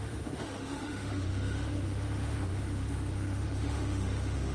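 Motorcycle engine running while riding a rough dirt track. Its low, steady hum grows louder about a second in, then holds level.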